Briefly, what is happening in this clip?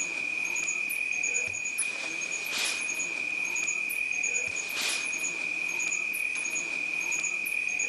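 Insects trilling: one steady high-pitched trill.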